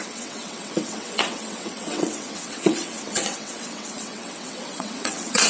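Scattered light clicks and taps of hard plastic being handled on a tabletop, with one louder, sharper click near the end.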